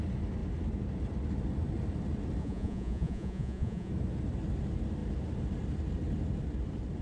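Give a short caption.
Steady low rumble of a car's tyres and engine heard from inside the cabin while driving.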